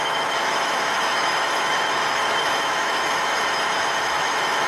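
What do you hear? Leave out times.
Kingston HR2000 heavy-duty gap-bed engine lathe running under power with its spindle turning and nothing being cut: a loud, steady whine from the geared headstock, several held tones over a low hum.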